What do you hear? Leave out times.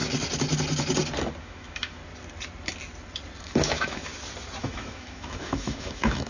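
Handling noises from unpacking a cardboard box.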